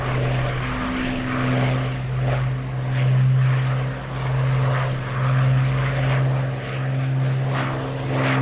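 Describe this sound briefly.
Avro Lancaster's four Rolls-Royce Merlin V12 engines droning steadily in a flypast.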